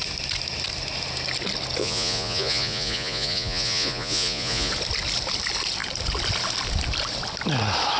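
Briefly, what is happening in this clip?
Flowing river water, a steady rushing hiss.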